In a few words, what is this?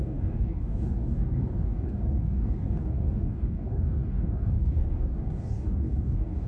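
vehicle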